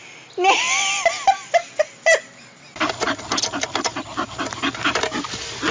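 A short pitched call and a few sharp clicks. Then, about three seconds in, a dog digging in soil: a quick, irregular run of paws scratching and scraping through dirt.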